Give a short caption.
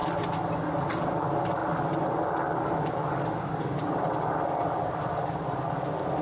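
A steady low engine drone runs throughout. A few sharp clicks and knocks come from a trials bicycle.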